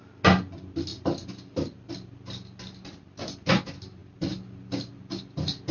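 Light, irregular taps and clicks, about two a second, from handling a small paint jar and dabbing paint onto a painted wooden dresser drawer with a rag.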